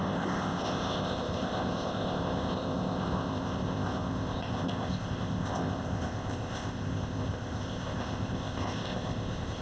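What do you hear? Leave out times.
Freight train of covered garbage containers rolling along the rails, a steady rumble with wind on the microphone.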